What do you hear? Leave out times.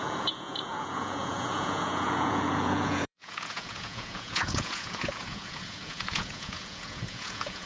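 A car engine running with road noise.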